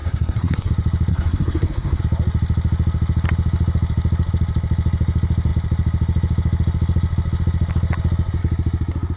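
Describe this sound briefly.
Orion X-125 pit bike's 125 cc single-cylinder four-stroke engine running steadily at idle, close by, with a couple of light clicks.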